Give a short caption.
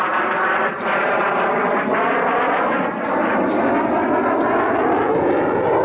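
CF-188 Hornet's twin General Electric F404 turbofans, loud and continuous as the jet flies past.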